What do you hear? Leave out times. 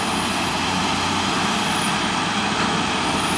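Caterpillar 330C long-front excavator's six-cylinder diesel engine running steadily under hydraulic load as it digs and swings gravel.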